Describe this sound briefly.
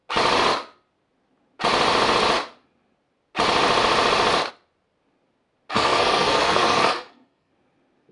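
APS ASR102 M4 electric-blowback airsoft rifle firing on full auto.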